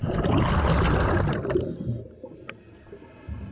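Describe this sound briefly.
A scuba diver breathing through a regulator underwater.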